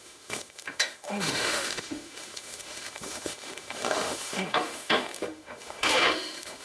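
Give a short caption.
A bundle of asphalt shingles being handled, its paper wrapper rustling and crinkling.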